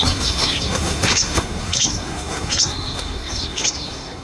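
Forest birds chirping: short, high calls every half second to a second over faint outdoor ambience, fading out shortly before the end.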